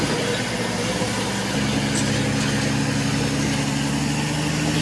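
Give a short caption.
Heavy machinery's diesel engine running steadily.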